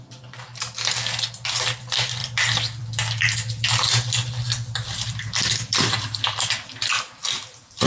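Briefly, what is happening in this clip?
A person eating noodles close to a phone microphone.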